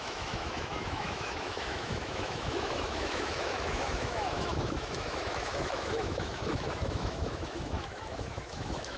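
Small surf washing over a flat sandy shore, with wind buffeting the phone's microphone in a steady low rumble.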